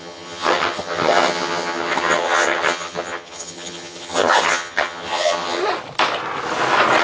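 A soft fabric zippered organizer case being zipped and handled on a table: zipper rasping, fabric rustling and scuffing, and a few sharp knocks as it is flipped over and set down.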